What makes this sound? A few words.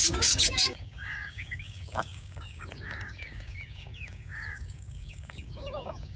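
budgerigar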